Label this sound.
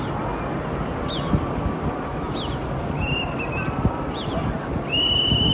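bird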